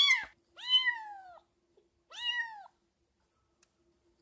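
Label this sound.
kitten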